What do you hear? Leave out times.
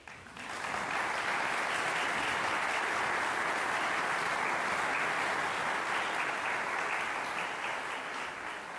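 Audience applauding in a hall: after a moment of quiet.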